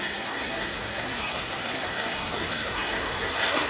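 Radio-controlled stunt helicopter in flight: a steady rushing whir of its spinning rotors, briefly louder near the end.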